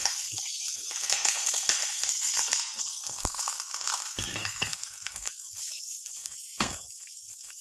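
Hot oil sizzling and crackling in a frying pan as a flipped corn bread is laid back in on its uncooked side; the sizzle fades gradually.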